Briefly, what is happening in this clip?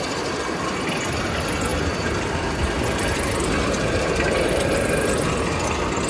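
Continuous rotary drum carbonization furnace in operation: steady, even machine noise from the turning drum, its drive and the charcoal discharge.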